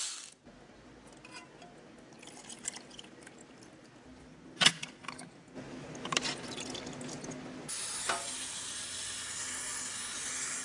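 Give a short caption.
Fluid draining from a car's drain plug into a plastic measuring jug, with sharp clicks and knocks of hand tools on the plug and pan, and a few longer stretches of steady pouring hiss.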